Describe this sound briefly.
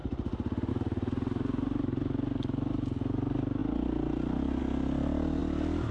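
KTM 350 EXC-F's single-cylinder four-stroke engine, with an FMF exhaust, running at low speed on tight trail.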